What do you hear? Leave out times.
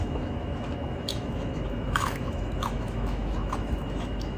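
Close-up chewing and biting of a mouthful of rice and curry, with scattered small crunches and clicks.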